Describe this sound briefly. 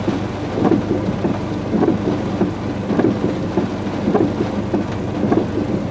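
Heavy hurricane rain pouring down in a steady rushing hiss, with many small patters.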